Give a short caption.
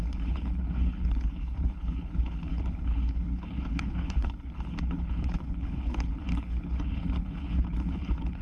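Mountain bike ridden over a leaf-covered dirt track, heard from a camera mounted on the bike: steady low wind buffeting and tyre rumble, with frequent small clicks and rattles from bumps.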